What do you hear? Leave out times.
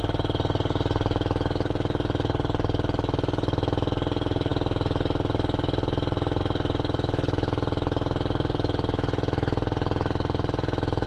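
A small boat's engine running steadily at constant speed, an even drone that does not change.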